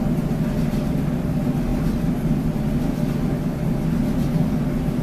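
Coin-operated clothes dryer running with a steady rumble, the abnormal noise that the tenant reports and the service techs say they cannot find.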